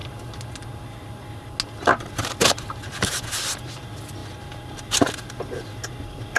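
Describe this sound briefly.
Small hand tools clicking, tapping and scraping on a piece of copper stripboard on a wooden desk, as the board is cut down and its copper strips are split apart. The clicks come at irregular intervals, in short bunches, with a few brief scrapes among them.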